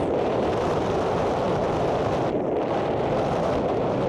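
Steady wind noise buffeting the microphone.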